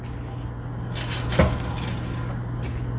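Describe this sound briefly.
Roasted potato wedges being picked off a foil-lined baking sheet and set onto a ceramic plate: a soft rustle of foil and three sharp clinks.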